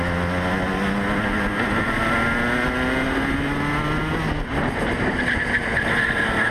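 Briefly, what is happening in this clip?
Rotax Max 125cc two-stroke kart engine heard onboard at racing pace, its note climbing steadily as the kart accelerates and dropping away as it brakes for corners, several times over, over a steady rush of wind and road noise.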